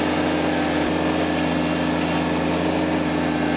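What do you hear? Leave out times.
Kubota BX23S compact tractor's three-cylinder diesel engine running at a steady speed while the loader and grapple work.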